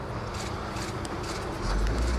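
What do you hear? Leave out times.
Busy street ambience: steady traffic noise with indistinct voices and scattered sharp clicks.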